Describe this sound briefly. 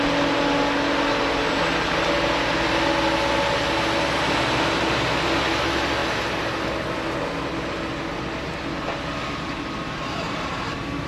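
Heavy farm diesel engines of a forage harvester and its haul tractor running steadily at working load while chopping grass, with a hiss of machinery and crop over the engine tone.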